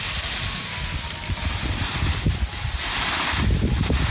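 Wind buffeting the microphone in gusts, with dry rice plants rustling as they are handled in the field; a louder rustle comes near the end.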